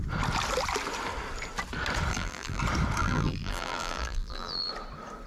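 A hooked channel catfish thrashing and splashing at the surface of shallow river water, in irregular bursts.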